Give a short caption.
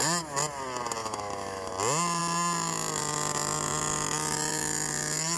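Small two-stroke gasoline engine of a 1/5-scale RC truck, revved up and down in repeated bursts as it is driven, with steady stretches at part throttle between them.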